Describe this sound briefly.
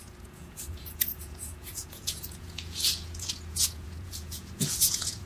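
Gloved fingers working a rubber seal onto the neck of a cast master cylinder body: faint, scattered rubbing and squeaking of nitrile on rubber and metal, with light clicks as the part is turned in the hands.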